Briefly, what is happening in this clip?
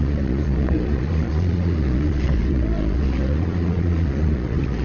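Classroom room noise: a steady low ventilation hum under an indistinct murmur of students' voices, with a few light knocks.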